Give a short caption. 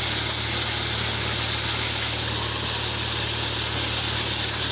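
Fiat 480 tractor's diesel engine running steadily while it drives a reaper through standing maize fodder, with a high steady whine over the engine.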